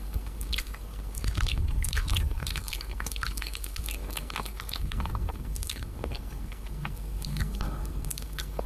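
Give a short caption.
Quick, irregular tapping clicks of typing on a phone's on-screen keyboard, over a steady low hum.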